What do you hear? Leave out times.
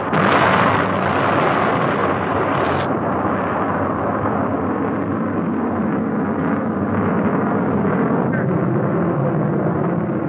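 Atlas rocket booster exploding on the launch pad.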